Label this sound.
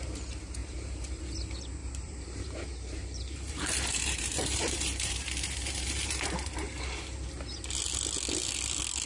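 fishing reel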